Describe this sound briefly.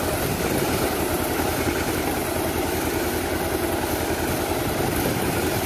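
Engine running steadily to drive an agricultural sprayer's high-pressure pump, with the hiss of its nozzles jetting water.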